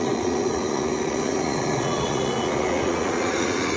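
Fish deep-frying in a large wok of bubbling oil: a loud, steady sizzle.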